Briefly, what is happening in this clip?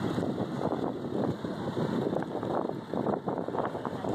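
Wind buffeting a phone's microphone in irregular gusts.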